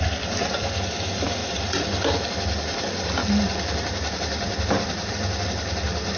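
Masala paste frying in oil in a metal pot on a gas stove, a steady sizzle, while pressure-cooked goat head pieces are ladled in. A few sharp clinks of a steel ladle against the metal come a little before the middle and again later.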